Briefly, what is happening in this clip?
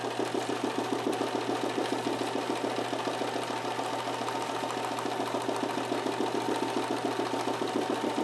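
Kenmore 158.1914 sewing machine stitching continuously at a steady speed for free-motion embroidery: a fast, even run of needle strokes over the motor's hum.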